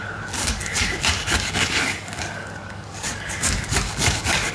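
Kitchen knife slicing through a raw white cabbage, shaving off thin slices in a quick run of short cuts, with a brief pause about halfway.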